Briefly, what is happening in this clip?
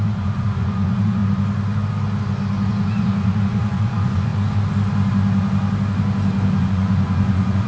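Krone BiG M 420 self-propelled mower's V8 diesel engine running at a steady working pitch while mowing grass.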